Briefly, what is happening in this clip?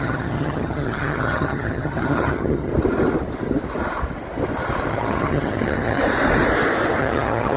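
The diesel engine of a John Deere 8760 articulated four-wheel-drive tractor running steadily as the tractor drives slowly.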